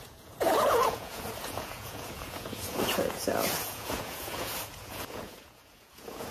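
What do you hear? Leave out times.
Zipper on a lightweight jacket being worked, with the rustle of its shiny fabric as the jacket is pulled and settled on the body.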